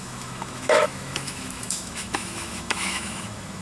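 A few light clicks and knocks from the engine's oil pan being handled, the sharpest about a second in, with smaller ones roughly every half second after it, over a faint low hum.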